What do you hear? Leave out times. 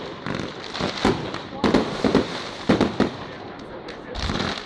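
Fireworks display: aerial shells bursting in an irregular run of sharp bangs, several close together at times, over a constant crackling hiss from the burning stars.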